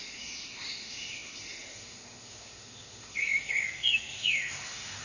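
Steady hiss of a hand-pump pressure spray bottle misting water over potted rose plants. Small birds chirp over it, loudest in a quick run of chirps just past the middle.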